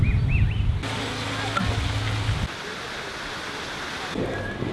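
Wind buffeting the microphone on a moving bicycle, a heavy low rumble, with small birds chirping over it. About a second in, the sound cuts abruptly to a steadier outdoor hiss with a faint low hum, which drops quieter again near the middle.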